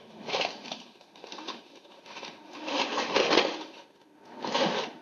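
Thin plastic film wrapper of a processed cheese slice crinkling as it is peeled off by hand, in a run of uneven rustling bursts that are loudest a little past halfway.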